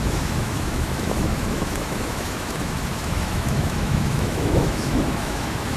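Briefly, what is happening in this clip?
City street ambience in a heavy snowstorm: a steady hiss with low rumbling.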